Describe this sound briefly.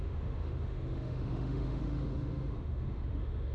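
Honda NC750X's parallel-twin engine heard onboard while riding, its revs rising and falling with the throttle and gears, with a couple of brief dips in the sound.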